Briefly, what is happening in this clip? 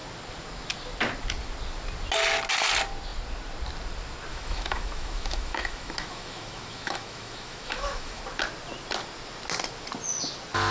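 Scattered small metallic clicks and knocks of parts and tools being handled.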